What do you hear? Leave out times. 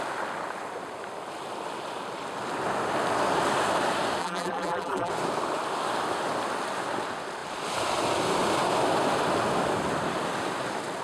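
Sea waves breaking and washing up over a beach of rounded dark cobblestones.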